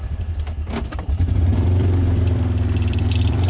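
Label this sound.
utility vehicle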